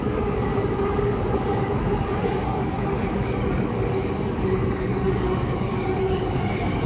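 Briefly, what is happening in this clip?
Inside a Bombardier Movia C951 metro car while it runs between stations: a steady, loud rumble of wheels and car body, with a faint whine from the traction motors that slowly drifts in pitch.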